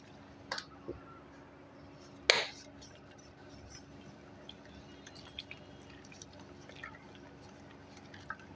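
A hand beating ghee with ice in an aluminium bowl, the ghee whipped to a white cream: soft wet squelches and small clicks, with one sharp click about two seconds in and more clicks near the end.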